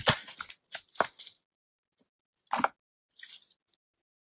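Rock and soil crunching and scraping as loose rocks are pried out of a trailside slope with a wooden stick, in several separate bursts: a close cluster in the first second and a half, then two more near the end.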